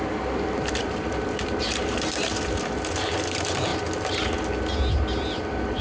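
A leopard feeding on a duiker carcass: soft, scattered crunching and clicking over a steady low hum, with a few faint bird chirps about four and a half seconds in.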